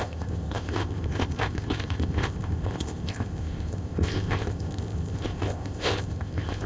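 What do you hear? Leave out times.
Close-miked chewing and biting of sushi, including a scallop nigiri topped with fish roe: quick wet mouth clicks and smacks over a steady low hum.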